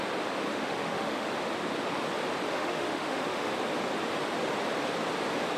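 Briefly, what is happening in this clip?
River rapids rushing over rocks: a steady, unbroken rush of whitewater.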